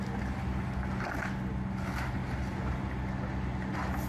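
Heavy diesel equipment at the fire scene, an excavator and a fire engine, running steadily with a low hum, with two short sharp knocks about a second in.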